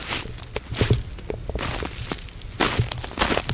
Walking on snow in woods Figuried
Recorded this on my Tascam Dr60D using my Rode NTG2 Shotgun mic. Just me walking through some snow we got yesterday